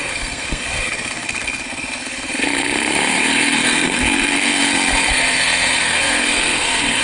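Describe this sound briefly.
Dirt bike engine revving up and down with the throttle, with frequent knocks and clatter as the bike jolts over the rough track.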